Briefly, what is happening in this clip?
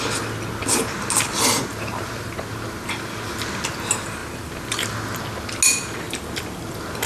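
Noodles being slurped and chewed, with metal chopsticks clinking against a metal pot.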